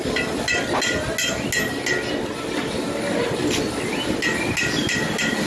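Light metal-on-metal taps on a Yamaha RX100 two-stroke engine's parts during engine work, each with a short ring. About six come at roughly three a second, then after a pause about five more.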